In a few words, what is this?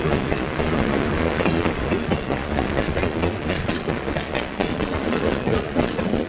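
steam train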